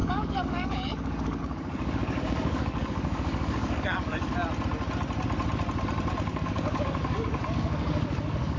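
Small single-cylinder diesel engines of farm tractors running steadily under load with a fast, even chug while carrying riders along a dirt road. About two seconds in, the sound dips briefly and changes. People's voices can be heard faintly over it.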